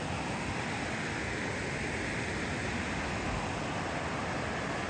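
Steady rush of a mountain river tumbling over rocks and a small cascade.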